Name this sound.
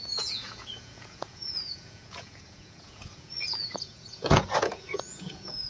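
birds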